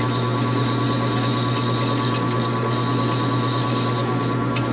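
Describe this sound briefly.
Metal lathe running with a steady mechanical hum.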